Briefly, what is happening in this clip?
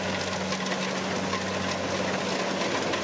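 Kubota rice combine harvester running while it cuts and threshes rice: the diesel engine's steady hum under a continuous wash of machinery noise.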